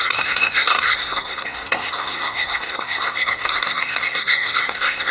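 Metal spoon stirring a wet red slime mixture in a ceramic plate, a steady stream of quick wet scrapes and small clinks against the plate, while the slime base is mixed before the borax activator goes in.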